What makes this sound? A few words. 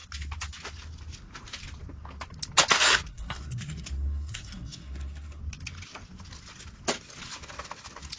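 cordless drill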